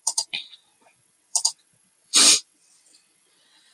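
Small mouth clicks from a woman pausing between sentences: a few quick ones, two more about one and a half seconds in, then one short breath about two and a half seconds in. There is dead silence in between.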